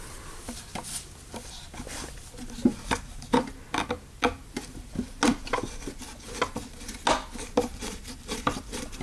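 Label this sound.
screwdriver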